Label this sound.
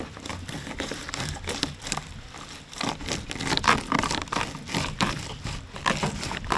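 fillet knife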